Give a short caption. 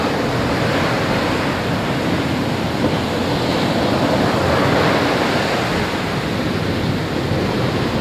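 Ocean surf.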